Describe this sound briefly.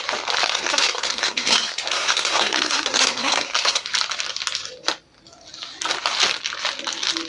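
Plastic courier mailer bag crinkling as it is handled and cut open with scissors. The sound comes in stretches broken by short pauses.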